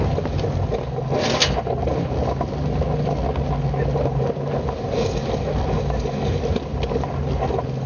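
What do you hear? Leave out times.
2020 Toyota 4Runner TRD Pro's 4.0-litre V6 running steadily at crawling speed over loose gravel and rocks, with tyres crunching on stones.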